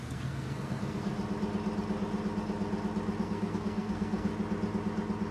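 An engine running steadily at idle, with a fast, even firing pulse. Its pitch steps up slightly about half a second in, then holds steady.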